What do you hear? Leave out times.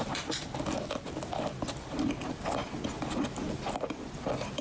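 Close-miked chewing of a bite of edible chalk.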